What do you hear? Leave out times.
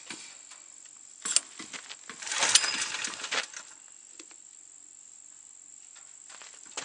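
Chinese 3250-watt portable generator's small single-cylinder gasoline engine being pull-started.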